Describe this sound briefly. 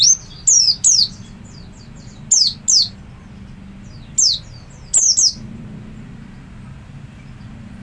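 White-eye (pleci) singing in the ngalas style.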